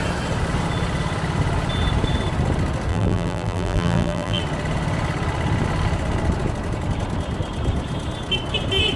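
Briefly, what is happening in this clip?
Busy city street traffic heard from a moving vehicle: a steady rumble of engines and road noise, with a few brief horn toots now and then.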